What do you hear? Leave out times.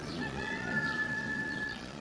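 Birds calling.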